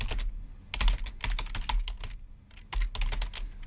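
Typing on a computer keyboard: quick runs of keystrokes, a short pause a little past halfway, then more keystrokes.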